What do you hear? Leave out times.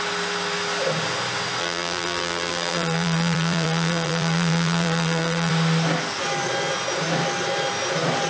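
Homemade CNC wood router's spindle running.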